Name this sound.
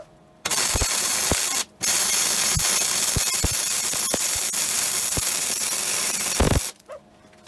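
welder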